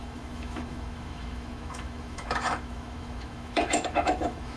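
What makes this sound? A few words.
drill chuck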